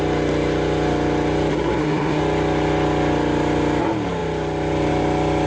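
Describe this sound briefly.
Yamaha YZR-M1 MotoGP bike's inline-four engine idling, blipped several times with quick rises and falls in revs.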